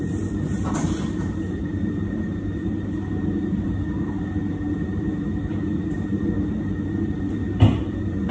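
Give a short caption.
Large electric mixer running steadily at slow speed, beating a big batch of butter shortbread dough, with a constant hum and a thin high whine.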